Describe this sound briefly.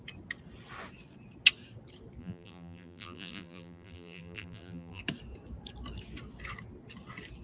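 Close-up eating sounds.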